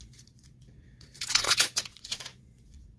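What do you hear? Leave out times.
Plastic wrappers being torn and peeled off Canon ink cartridges, with sharp clicks and knocks as the cartridges are snapped into the printer's print-head carriage one after another.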